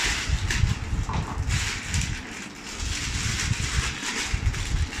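Plastic packaging bags crinkling and rustling as the wrapped parts of a microphone kit are handled in a cardboard box, with low bumps of handling underneath.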